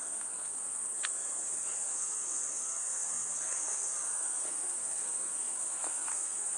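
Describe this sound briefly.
Summer insect chorus, most likely cicadas.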